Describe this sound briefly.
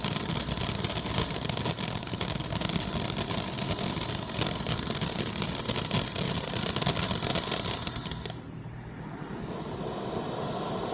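Black Cat Kaboodle firework fountain spraying sparks.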